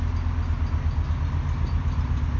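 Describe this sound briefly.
Car ferry's engines and propulsion running under way: a steady low rumble with a fast, even throb.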